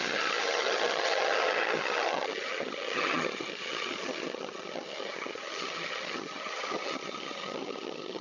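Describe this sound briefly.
Airbus A320neo's Pratt & Whitney PW1100G geared turbofans running at taxi power as the jet rolls past: a steady jet whine with a high tone.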